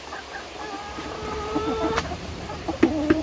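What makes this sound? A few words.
chicken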